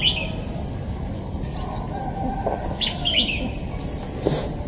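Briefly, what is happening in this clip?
Red-whiskered bulbul calling.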